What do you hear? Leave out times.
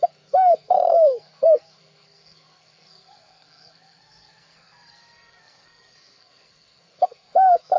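Spotted dove cooing.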